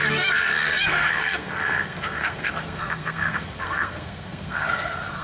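Gulls calling, a string of short yelping calls that grow fainter toward the end.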